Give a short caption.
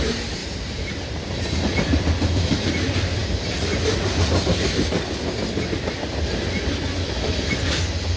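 Loaded covered hopper cars of a freight train rolling past close by: a continuous rumble of steel wheels on the rails, with frequent clicks and clacks as the wheels pass over the rail joints.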